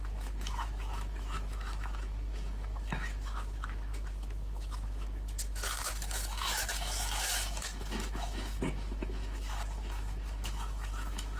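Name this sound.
ice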